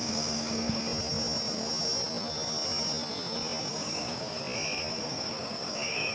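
Outdoor ambience: an even low noise with a steady high-pitched hum over it, and a few short chirps in the second half.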